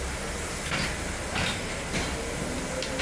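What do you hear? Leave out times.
Steady ride noise inside a moving city bus.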